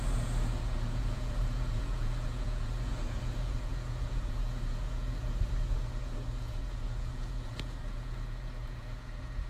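Steady low rumbling background ambience with a light hiss above it, slowly fading, and a single sharp click about seven and a half seconds in.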